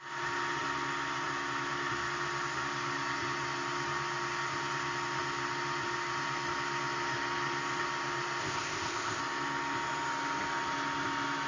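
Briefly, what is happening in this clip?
Anycubic i3 Mega 3D printer running a print: a steady whirring hum of its cooling fans and motors, with a few steady tones and no vibration rattle. The fan vibration has been damped with fat double-sided tape on the cooler corners.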